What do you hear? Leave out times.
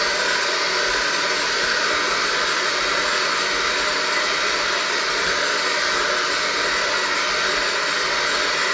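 Electric hand mixer running steadily at an even speed, its beaters working a flour mixture in a stainless steel bowl.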